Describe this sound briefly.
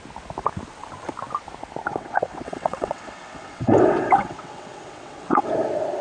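Irregular clicks and knocks heard underwater, most likely spearfishing gear such as the speargun and spear shaft knocking as they are handled.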